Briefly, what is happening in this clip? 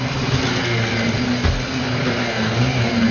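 Shark upright vacuum cleaner running steadily with a humming motor while it is pushed over carpet.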